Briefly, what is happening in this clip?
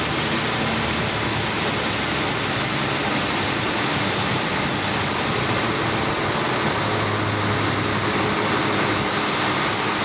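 A fast prototype powerboat running on its twin Scania 12-litre six-cylinder diesels: a loud, steady, dense rush of engine, water and wind noise.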